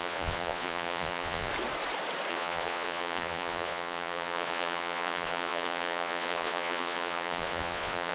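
Shallow limestone spring creek rushing steadily over rocks through riffles and pocket water.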